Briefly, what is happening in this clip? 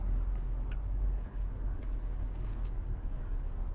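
Mahindra Thar's turbo-diesel engine and drivetrain heard from inside the cabin as it drives slowly over a dirt track: a steady low rumble with a few faint rattles and ticks.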